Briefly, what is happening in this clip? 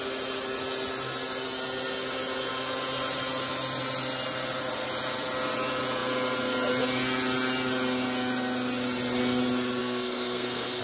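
Electric angle grinder cutting a metal sheet with an abrasive disc.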